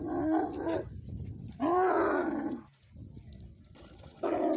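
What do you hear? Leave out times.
Dromedary camels bellowing in a fight: three loud, drawn-out calls.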